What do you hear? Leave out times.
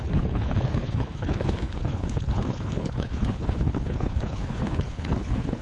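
Wind buffeting the microphone of a camera on a moving recumbent trike, a heavy low rumble with many small knocks and rattles from the ride over the road.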